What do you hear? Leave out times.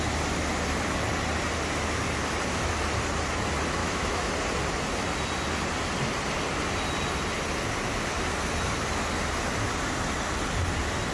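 Passenger train running on the rails: a steady rumble of wheels and rail noise over a low hum.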